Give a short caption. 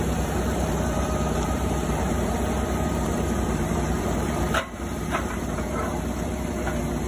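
Engine of a hydraulic log splitter running steadily under load.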